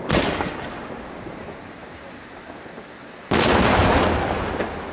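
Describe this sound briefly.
Aerial firework shells bursting overhead.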